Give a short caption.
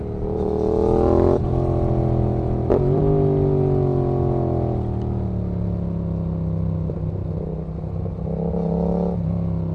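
2019 Yamaha XSR700's 689 cc parallel-twin engine pulling and revving, its note climbing and falling repeatedly, broken several times by sharp gear changes that drop the pitch.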